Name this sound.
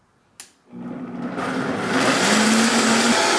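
blender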